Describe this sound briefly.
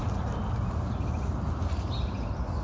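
Outdoor park ambience.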